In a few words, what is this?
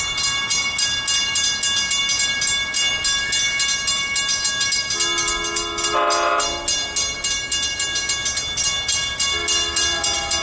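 train horn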